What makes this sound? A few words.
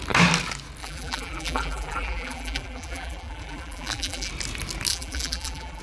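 paper and tape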